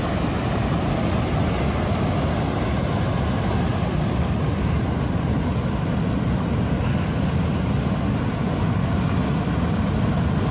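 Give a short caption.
Ocean surf breaking on a beach.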